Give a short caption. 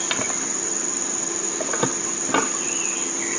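A steady high-pitched chorus of insects, crickets by the sound, with scattered sharp clicks and taps.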